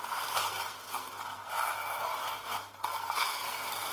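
Thin, papery warqa pastry sheets rustling and crinkling as they are handled and pulled apart, in three stretches with brief lulls about a second and a half and three seconds in.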